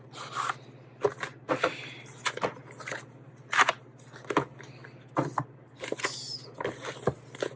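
Paper notebooks being pulled out of a leather notebook cover: a string of short, irregular scrapes and rustles from the handled paper and leather, over a low steady hum.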